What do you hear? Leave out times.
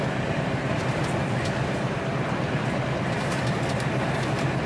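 Steady drone of an HGV lorry's diesel engine together with tyre and road noise, heard from inside the cab while cruising at a constant speed on an open road. A few faint light ticks sit over the drone.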